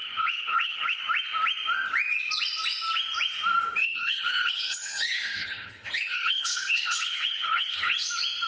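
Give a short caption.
A pet cockatiel and budgie chirping and singing together.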